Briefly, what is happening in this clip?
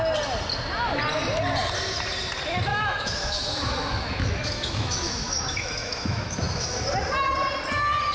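A basketball bouncing repeatedly on a gym floor during a game, with many short sharp knocks and voices of players and spectators throughout.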